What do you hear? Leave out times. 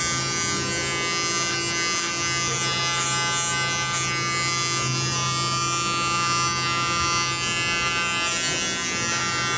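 Electric hair clippers buzzing steadily as they cut short hair at the sides and back of a man's head.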